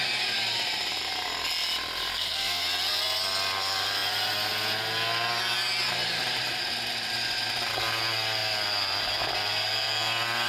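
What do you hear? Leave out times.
Kart engine running at racing speed as heard on board. The pitch climbs and falls again and again, each rise ending in a drop, as the kart accelerates through its gears and slows for the corners.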